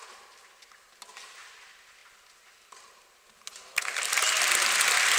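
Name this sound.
tennis rally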